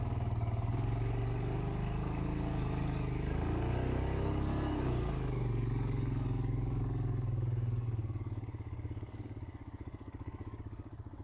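Motorcycle engine running under load on a steep climb, with its pitch sagging and picking up again about halfway through. The rider says it was being held in second gear, too high for the slope. The engine note fades and weakens over the last few seconds.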